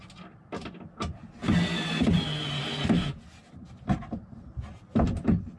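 A small electric motor whirs steadily for about a second and a half, with a few knocks over it, between scattered clicks and knocks of handling.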